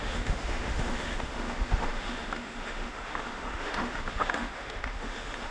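Mountain bike riding a dirt trail: tyres rolling and crunching over rocks and gravel, with scattered clicks and rattles from the bike and wind rumbling on the microphone.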